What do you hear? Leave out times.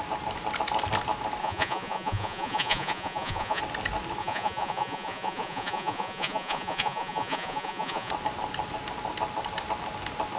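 Computer keyboard typing: irregular key clicks over a steady faint tone.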